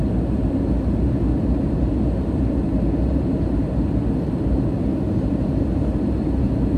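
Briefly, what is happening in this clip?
Airbus A320 cabin noise on approach, heard inside the cabin: a steady low rumble of airflow and engines, with a faint steady high tone above it.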